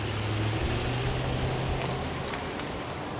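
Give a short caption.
Large V8 SUV driving past on a street.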